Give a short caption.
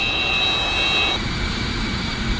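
Antonov An-124's Progress D-18T turbofan engines running, a steady jet roar with a high-pitched whine.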